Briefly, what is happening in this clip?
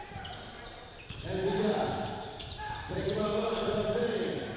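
Basketball bouncing on a hardwood gym floor during a game, with players' and spectators' voices echoing around the hall.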